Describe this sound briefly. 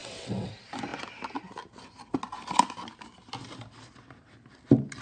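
Hands handling small cardboard product boxes and a glass candle jar on a tabletop.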